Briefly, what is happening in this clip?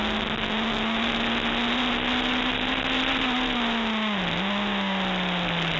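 Historic Formula 3 Berta's Volkswagen engine running hard at racing speed, heard from onboard with a rush of wind noise.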